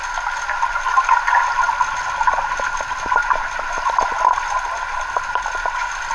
Rīga, Latvia, water canal
Hydrophone recording of Riga canal.